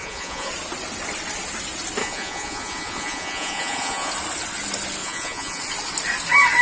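Steady gush of running water in a backyard aquaponics system as its water circulates. A short high whistling note sounds near the end.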